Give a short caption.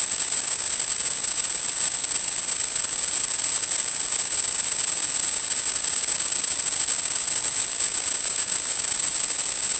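Steady static hiss with a constant high-pitched whine on top, unchanging throughout: the audio channel of an FPV video link carrying only radio noise.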